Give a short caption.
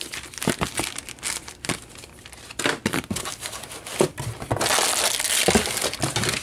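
Cardboard box and plastic packaging being handled and unwrapped: irregular rustling, crinkling and tearing with small clicks and knocks.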